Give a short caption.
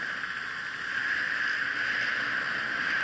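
Dirt bike engine running at low speed, heard through a rider's helmet-mounted camera as a steady buzzing drone.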